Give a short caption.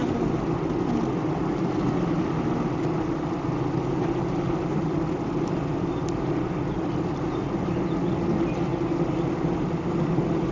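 Many honeybees from a hive buzzing in a steady, unbroken hum.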